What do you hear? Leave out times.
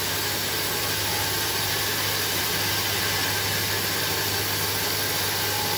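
Homemade band sawmill running steadily, its blade sawing lengthwise through a large log, with a constant hum from the drive.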